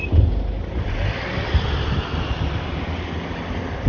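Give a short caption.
Wind buffeting the microphone outdoors.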